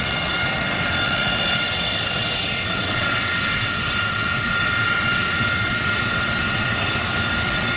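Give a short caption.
Jet aircraft engine running with a steady high whine over a low rumble.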